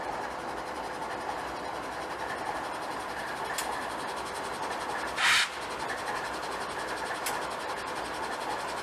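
BNSF GE ES44C4 and Norfolk Southern freight locomotives rolling past close by: a steady rumble and rattle of wheels on the rails, with a few clicks and one loud bang about five and a half seconds in. The sound cuts off suddenly near the end.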